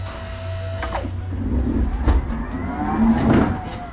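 Electric pallet truck at work under a pallet load: a steady electric whine cuts off about a second in, then the motor whines up and back down as the truck drives forward, with two sharp knocks as it rolls over metal, all over a steady low hum.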